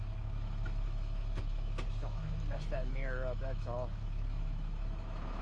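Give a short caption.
Roll-off truck engine running steadily, heard from inside the cab as an even low hum.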